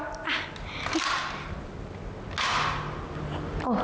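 Nerf Elite Quadrant dart blaster being shot: three sharp clacks about half a second, a second and two and a half seconds in, the last the loudest.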